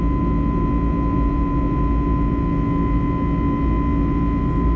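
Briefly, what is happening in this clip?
Airbus A321neo cabin noise: the jet engines run steadily, a constant high whine over a low rumble, with no change in power.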